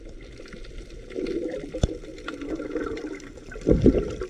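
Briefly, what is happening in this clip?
Muffled water sound in a spearfisher's sea swim, heard through a submerged camera.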